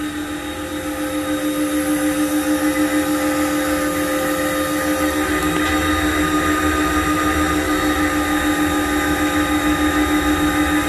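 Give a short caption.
Haas VF-0 CNC vertical machining center running.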